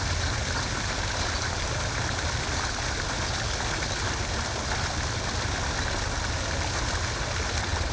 Mannheim, Deutschland - Brunnen beim ehem. Andechser
Stadt, Brunnen, Wasser, Urban
Baden-Württemberg, Deutschland, 4 June 2022